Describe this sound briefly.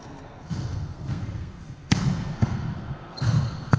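Volleyball game on a hardwood gym floor: scattered sharp slaps and thuds of the ball being played and of sneakers stepping and shuffling on the wooden floor close by.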